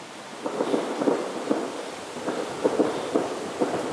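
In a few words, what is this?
breathing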